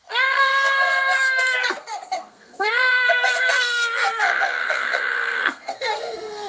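Young girl laughing hard: two long, high-pitched, drawn-out laughs, then a few shorter ones that fall in pitch near the end.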